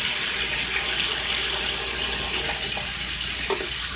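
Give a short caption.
Steady sizzling of a seared chuck roast and its juices in a hot frying pan while the meat is handled with metal tongs, with a few light clicks.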